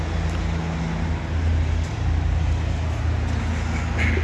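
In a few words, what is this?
motor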